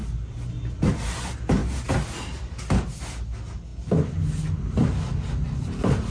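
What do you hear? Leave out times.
Cardboard boxes being set down and stacked.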